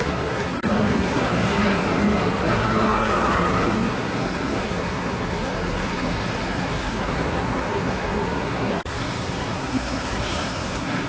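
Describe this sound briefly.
Hot steel griddle sizzling as oil is spread on it in a metal egg mould, with short sizzles.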